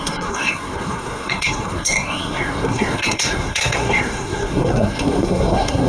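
Steel hand tools clinking as a socket and breaker bar are fitted onto a seized wheel lug nut and knocked against the steel jack stand, with several sharp metallic clinks about one and a half and three and a half seconds in.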